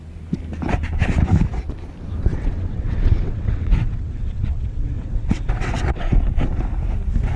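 A hiker's heavy breathing, in irregular puffs, while climbing a steep dirt trail, over a steady low rumble of wind on the microphone.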